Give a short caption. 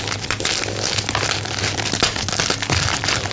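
Hands squeezing and crumbling blocks of white gym chalk (magnesium carbonate) into powder: a dense, continuous crunching and crackling of many small snaps.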